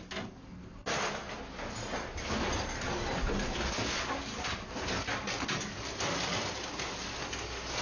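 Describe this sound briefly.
Scrap metal pieces such as pipes and tubing clanking and rattling as they are pulled from a truck bed and thrown out onto a scrap pile.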